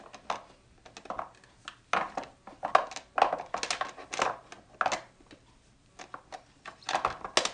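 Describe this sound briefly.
Irregular knocks and clatter of toys being handled and banged together by a baby, a small wooden block among them.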